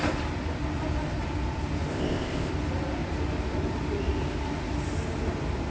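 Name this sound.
metro train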